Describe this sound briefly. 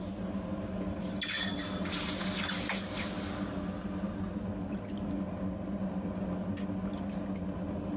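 A few metal clinks.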